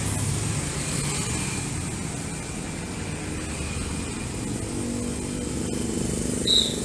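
Road traffic passing close by: motorcycle and car engines with tyre noise. Near the end, two short, shrill whistle blasts come from a traffic police officer signalling vehicles to stop.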